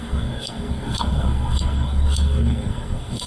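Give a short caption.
Computer mouse clicking.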